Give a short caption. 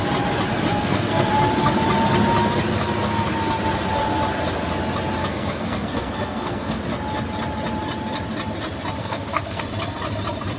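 Class 50 diesel locomotive's English Electric V16 engine working hard as it pulls away, a steady drone with a high whine.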